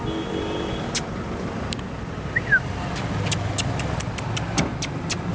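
Street traffic noise: vehicle engines running with a steady low rumble. A quick string of sharp clicks comes about three seconds in.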